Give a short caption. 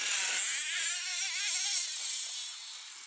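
Nitro engine of a Hot Bodies Lightning GTX2 RC car revving up and down as it drives across grass, its high pitch wavering constantly.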